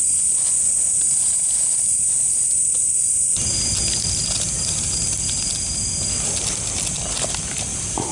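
Steady high-pitched drone of night-forest insects, which weakens about three and a half seconds in. Through the second half, scattered clicks and scrapes of a knife cutting and peeling charred roasted cassava on a pan.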